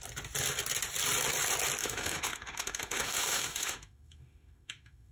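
Pen scratching across planner paper while a line of handwriting is written, a dense scratchy rustle that stops about four seconds in, leaving only a few faint ticks.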